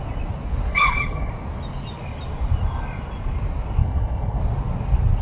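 Bird calls: one short, clear call that rises and falls about a second in, then a few fainter chirps, over a low rumble.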